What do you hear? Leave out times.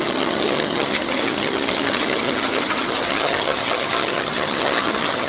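Allis-Chalmers tractor engine running steadily under load as it pulls a grain binder cutting wheat, mixed with the running noise of the binder's cutter and binding mechanism.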